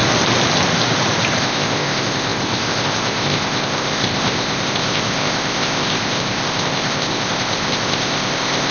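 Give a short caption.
Heavy rain falling steadily on garden plants, paving and a shed roof, with water pouring off the roof edge: an even, unbroken hiss with faint patter.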